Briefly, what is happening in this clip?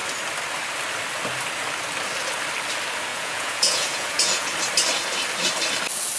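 Heavy rain pouring on a clay-tiled roof, a dense, even hiss.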